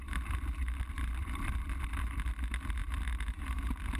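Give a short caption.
Steady low rumble of wind buffeting the microphone together with tyre noise on gravel, from a camera riding on a moving mountain bike.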